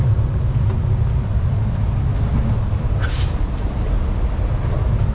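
Driverless Sydney Metro train running along the track, heard from inside the front of the carriage: a loud, steady low rumble, with a few faint ticks and a short hiss about three and a half seconds in.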